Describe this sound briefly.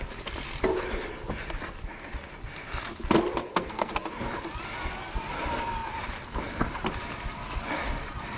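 Mountain bike riding a rough dirt singletrack: tyres rolling over roots and rocks, with frequent knocks and rattles from the bike and a steady low rumble.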